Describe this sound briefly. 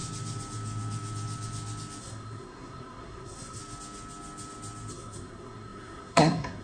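Fingers rubbing and massaging damp hair and scalp, a rhythmic scratchy rubbing that comes in two stretches.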